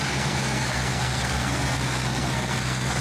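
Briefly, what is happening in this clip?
Mahindra 275 DI tractor's diesel engine running loud and steady, with an even low drone, while hitched to another tractor and pulling against it.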